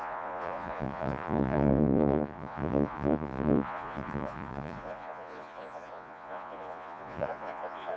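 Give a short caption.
Steady murmur of many people talking together.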